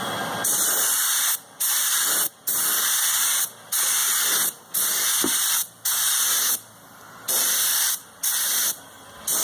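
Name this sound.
paint spray gun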